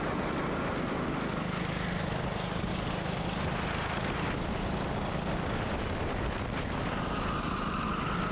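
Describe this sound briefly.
18 hp super kart engine running continuously, heard from onboard the kart.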